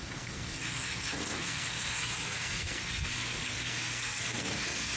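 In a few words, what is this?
water hose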